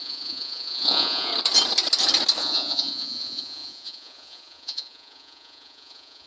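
Mahindra Arjun 605 DI tractor's diesel engine working as it pulls a disc plough through dry soil. It is loudest from about a half to two and a half seconds in as it passes close, then fades as it moves away. A steady high-pitched whine runs under it throughout.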